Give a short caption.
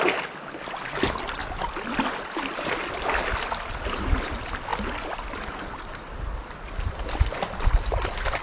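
River current rushing and splashing around a wading angler's legs.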